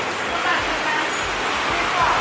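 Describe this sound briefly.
Steady rushing hiss of an eatery's air-conditioning or ventilation unit, with faint voices of other diners coming through now and then.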